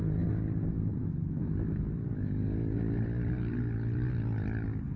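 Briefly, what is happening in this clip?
Racing quad ATV engines revving, their pitch rising and falling with the throttle, fading gradually as the quads move away down the dirt track.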